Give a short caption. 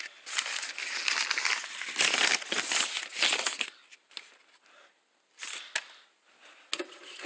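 Crumpled paper crinkling and rustling as it is handled and pulled out of a Christmas stocking.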